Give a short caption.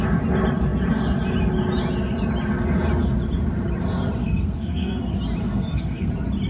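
Small songbirds chirping over and over above a steady low rumble of outdoor background noise.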